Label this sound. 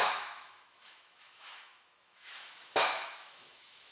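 paint sprayer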